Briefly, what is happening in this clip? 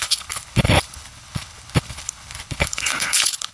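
Clear plastic shrink-wrap being pulled off a phone box by its pull tab: scattered crinkles and tearing crackles.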